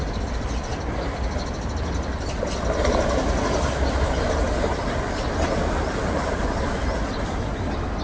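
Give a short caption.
Steady rushing of shallow stream water over stones, with a low wind rumble on the microphone.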